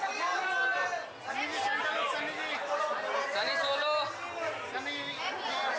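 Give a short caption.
Many voices talking and calling out over one another at once, a steady din of overlapping chatter with no single voice standing out.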